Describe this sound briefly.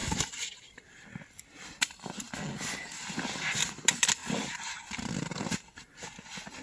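Axe splitting firewood logs on a chopping block.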